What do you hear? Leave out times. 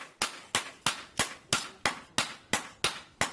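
Hand hammer striking a hot steel knife blade, cut from a tractor disc, on a stake anvil.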